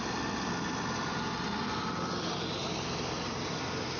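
Engines of tracked rice combine harvesters running steadily.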